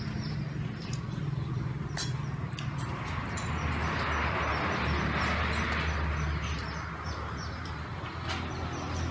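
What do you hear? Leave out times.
Eating sounds: chewing, and a fork and spoon clinking and scraping on a metal plate.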